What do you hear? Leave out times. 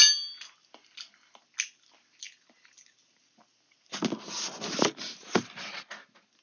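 Eating with a metal spoon from a glass baking dish: small scrapes and clicks of the spoon against the glass with chewing in between.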